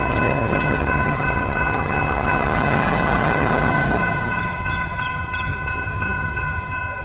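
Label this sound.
crossing bell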